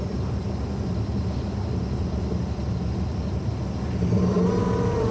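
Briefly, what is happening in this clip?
Caterpillar C13 diesel engine of a 2009 NABI 40-foot transit bus running steadily.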